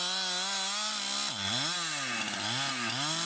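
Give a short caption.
Two-stroke chainsaw cutting through standing tree trunks.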